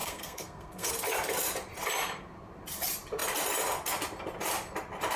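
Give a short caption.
A spoon scraping and clinking against a pan as thickened teriyaki sauce is stirred.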